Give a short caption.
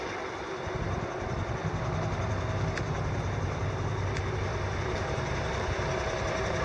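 1988 International S1954 medium-duty truck engine idling steadily.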